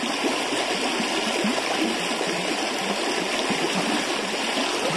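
Shallow river current flowing steadily over stones around a wading angler.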